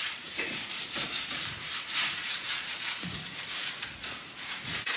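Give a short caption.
A calf bottle brush scrubbing inside a glass milk receiving jar, faint and irregular.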